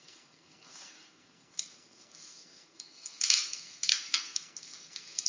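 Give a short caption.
A hard-to-open bottle of dark soy sauce being worked open by hand.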